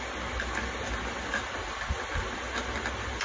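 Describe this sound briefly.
Cockatiel tapping its beak rapidly against a mirror, in runs of quick clicks.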